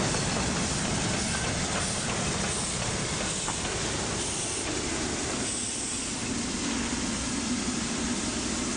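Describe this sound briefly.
Narrow-gauge steam locomotive approaching, its running and the rattle of its wheels on the rails growing steadily louder.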